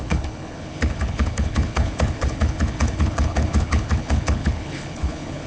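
Computer keyboard typing: quick runs of key clicks, about five a second with light thuds beneath, pausing briefly under half a second in and stopping about four and a half seconds in.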